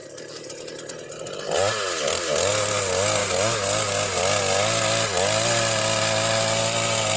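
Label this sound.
chainsaw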